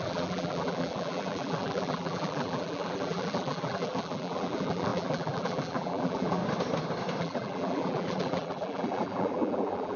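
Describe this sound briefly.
Electric-locomotive-hauled passenger train passing close by.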